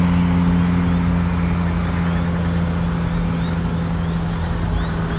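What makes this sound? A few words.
vehicle engine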